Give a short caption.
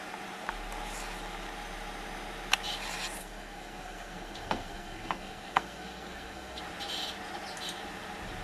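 Steady hum and fan noise of a running desktop computer, broken by scattered single mouse clicks, about a dozen spread irregularly through the stretch.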